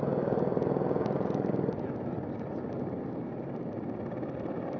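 AH-64 Apache attack helicopter in flight, its rotor and engines making a steady, fast chopping; the sound drops somewhat in level about two seconds in.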